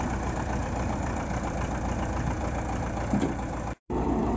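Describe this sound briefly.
Belarus MTZ-82 tractor's four-cylinder diesel engine running.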